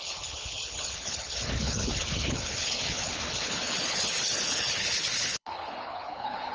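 Hurricane storm noise: a steady, loud rushing of wind and rain that cuts off abruptly about five and a half seconds in. A quieter hiss with a faint, wavering steady tone follows.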